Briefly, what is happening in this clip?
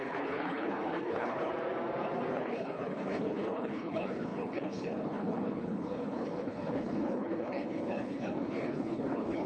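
Jet engines of the Black Eagles' formation of KAI T-50B Golden Eagle jets, a steady loud roar passing overhead.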